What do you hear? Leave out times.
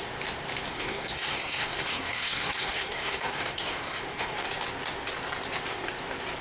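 Wrapper of a trading card pack being torn open and crinkled by hand: a run of small crackles and clicks.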